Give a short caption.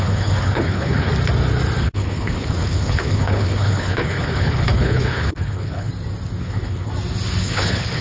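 Vegetables sizzling in a steel kadai over a gas burner.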